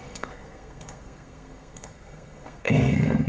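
A few faint clicks in a quiet room, then near the end a man's drawn-out voiced hesitation sound.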